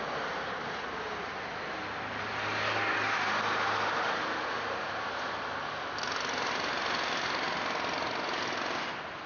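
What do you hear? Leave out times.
Electric trams passing close by amid street traffic. The rumble of wheels on track swells and fades several times as trams go past, with a few abrupt changes where the shot cuts.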